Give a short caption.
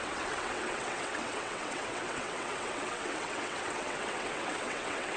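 Shallow rocky river flowing steadily, water rushing over a riffle of stones.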